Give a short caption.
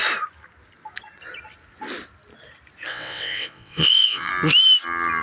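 Zebu cattle of a moving herd, with a few short breathy sounds.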